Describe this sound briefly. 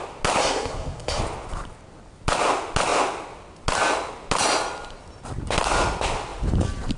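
Pistol shots from a Springfield Armory XD(M) handgun fired rapidly through a shooting stage, mostly in quick pairs, about two dozen in all.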